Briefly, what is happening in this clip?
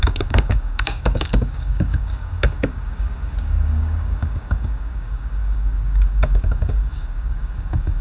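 Typing on a computer keyboard: irregular keystrokes in quick runs with short pauses between them, over a faint low hum.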